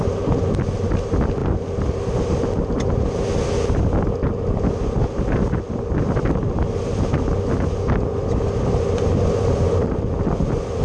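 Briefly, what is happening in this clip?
Boat engine running steadily underway, with wind buffeting the microphone and water splashing against the inflatable hull.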